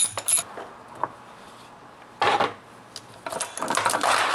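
A tool rattles on the chainsaw's bar nuts for the first half-second, a run of rapid sharp clicks. Then metal clatters as the clutch cover and chain are handled: one short clatter about two and a half seconds in and a longer rattling clatter near the end.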